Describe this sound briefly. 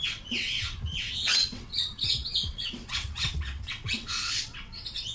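A bird squawking and chattering in quick, short calls.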